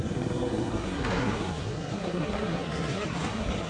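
Arctic Cat 120 youth snowmobile's small single-cylinder engine running as the sled rides across the snow, a fast low pulsing that settles into a steadier note about one and a half seconds in.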